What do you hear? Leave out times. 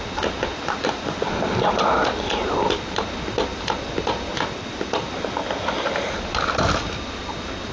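Irregular light clicks and taps of objects being handled close to the microphone, over a steady low hum.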